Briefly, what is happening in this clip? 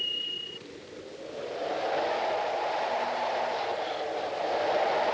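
Wind howling outside the building, rising and falling in long gusts.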